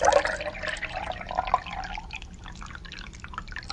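Water dripping and plinking in many quick drops, dense and loud at first, then thinning out and growing quieter.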